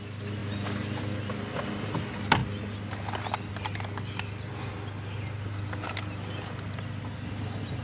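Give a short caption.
Paper rustling and small handling clicks.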